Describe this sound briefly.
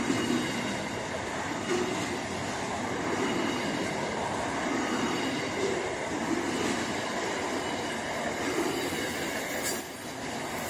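Freight train of container wagons passing close by: a steady rumble and rattle of wagons.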